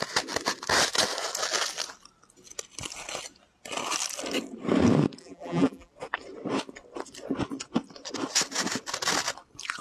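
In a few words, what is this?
ice eating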